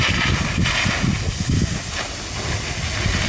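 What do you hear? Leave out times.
Skis sliding and scraping across steep snow in turns.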